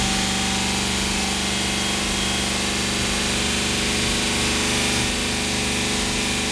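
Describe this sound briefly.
Car engine idling.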